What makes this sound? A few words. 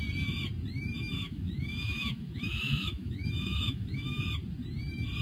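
falcon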